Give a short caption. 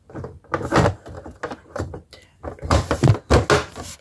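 Irregular clicks, knocks and light rattles of a plastic exit sign being handled as its faceplate is fitted back on.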